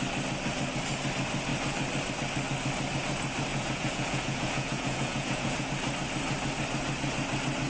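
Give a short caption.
Vintage Dutch diesel engine running steadily at idle, with an even, rapid firing beat that stays the same throughout.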